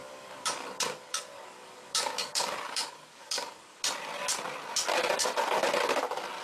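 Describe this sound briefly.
Two Beyblade spinning tops with metal fusion wheels whirring in a clear plastic stadium, with sharp clacks as they strike each other.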